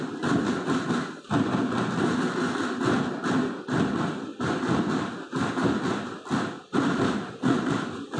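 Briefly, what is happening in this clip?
Military band's drum line playing snare drums together in a steady, driving rhythm of fast repeated strokes.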